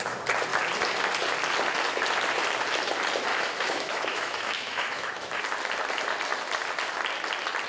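An audience applauding: the clapping breaks out all at once and keeps going.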